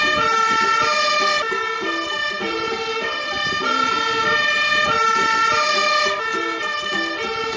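Fire engine siren sounding, alternating back and forth between a higher and a lower note.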